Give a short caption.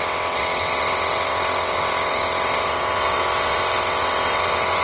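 Cordless battery-powered pressure washer running steadily, its electric motor and pump giving an even whine while the jet sprays water.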